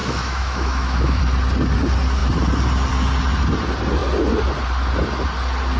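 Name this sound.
boat engine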